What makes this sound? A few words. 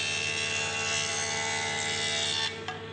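jointer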